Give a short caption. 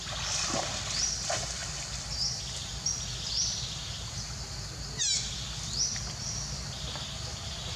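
Birds calling: short high chirps repeat throughout, with a few sharp downward-sweeping calls, over a steady low hum.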